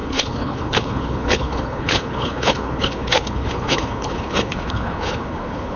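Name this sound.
digging tool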